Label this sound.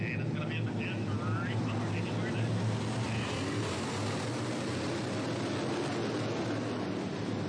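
race cars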